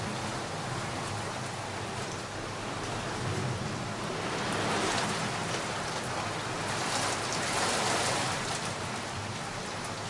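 Very heavy rain pouring steadily, with scattered drop impacts and swelling a little stronger at times.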